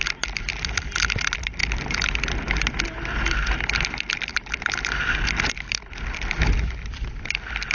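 Horse cantering over stony ground, its hoofbeats and tack mixed with steady rushing noise and dense crackling on the helmet camera.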